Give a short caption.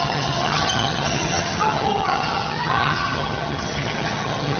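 Basketball game sound in a gym: a ball being dribbled on a hardwood court under the voices of players and spectators.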